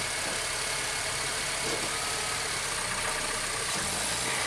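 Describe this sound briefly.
2006 Honda Civic's 1.8-litre R18A1 four-cylinder engine running in drive against the brakes, revved and eased off several times. This is a brake torque test that loads the engine to expose a broken side engine mount.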